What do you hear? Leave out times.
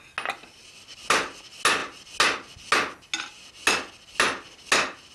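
Hand hammer striking red-hot mild steel bar on an anvil, forging it out.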